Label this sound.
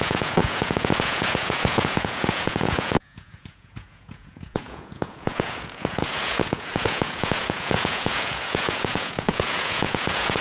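fireworks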